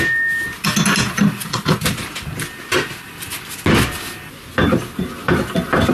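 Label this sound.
power tool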